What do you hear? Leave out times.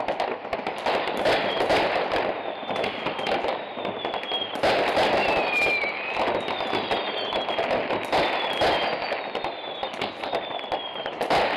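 Fireworks going off in great numbers: a dense, unbroken crackle of firecrackers with many sharp bangs.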